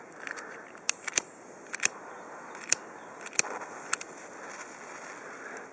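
Sharp clicks and crackles, a few at a time and spread over several seconds, as a jet lighter is worked to light a firecracker's fuse.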